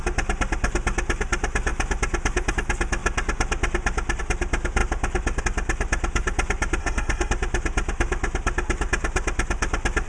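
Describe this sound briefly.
Antique tractor engine running steadily under belt load, its exhaust beating fast and even as it drives a long flat belt to a pulley.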